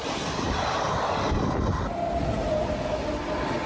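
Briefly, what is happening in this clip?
Passenger trains running through a station at speed: a heavy rumble of coach wheels on the rails with clacks as the bogies cross the rail joints.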